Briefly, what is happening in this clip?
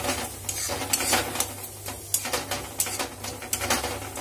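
Metal spatula scraping and knocking against a kadhai in quick, irregular strokes as the onion-tomato masala and freshly added cream are stirred and fried, with a light sizzle underneath.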